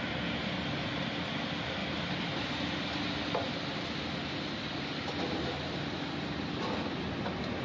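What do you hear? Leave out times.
Sawmill twin circular saw running: a loud, steady machinery din with a low hum.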